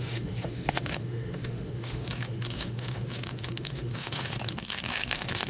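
A foil trading-card pack wrapper being torn open and crinkling, with a dense crackle from about two seconds in. Before it come a few light clicks of cards being handled.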